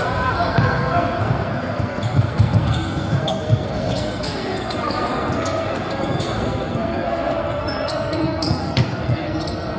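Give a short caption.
Basketball bouncing on a gym's hardwood floor during play, with occasional short sneaker squeaks.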